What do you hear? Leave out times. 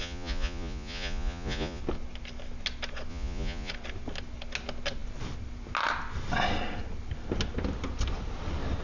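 Small clicks, rattles and knocks of hands fitting crimped wire connectors onto boat battery terminals and moving wires around. There are a few louder knocks and rustles.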